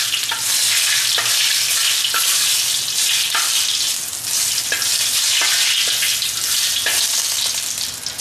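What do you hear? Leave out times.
Bay leaf, cinnamon sticks and cloves sizzling in hot oil in a kadhai, stirred with a spatula that ticks and scrapes against the pan.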